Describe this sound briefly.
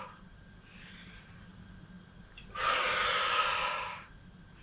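A woman's forceful breaths out through the mouth while she holds a Pilates leg lift.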